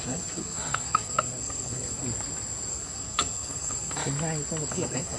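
Insects in the forest chirring in a steady high-pitched drone, faint throughout, with a couple of soft clicks.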